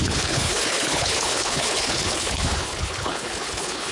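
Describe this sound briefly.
Small mountain creek trickling over rocks, with footsteps on the trail and scattered small clicks.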